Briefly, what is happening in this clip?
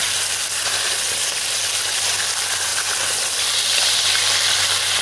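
Lamb pieces on the bone searing in hot oil in a frying pan, a steady frying sizzle, moved about with a spatula now and then.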